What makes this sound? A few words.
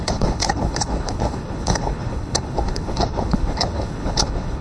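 scraping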